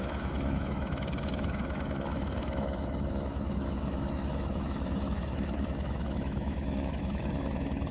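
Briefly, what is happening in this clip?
Light single-engine helicopter running on the ground with its rotor turning.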